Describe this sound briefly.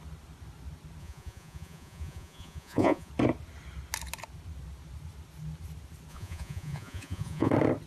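Small plastic clicks and knocks from handling a PVC elbow joint while an M3 screw is driven into it with a screwdriver.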